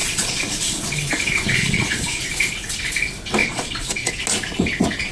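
Small sharp clicks and taps of tweezers working a plastic clip in an Epson ink-tank printer's paper-feed assembly, over a steady background hiss; the loudest clicks come about three and a half and four and a half seconds in.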